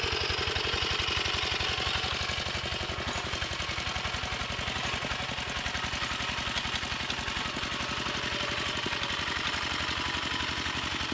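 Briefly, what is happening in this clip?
Yanmar two-wheel hand tractor's diesel engine running steadily under load as it pulls a harrow through flooded paddy mud, a fast, even chugging.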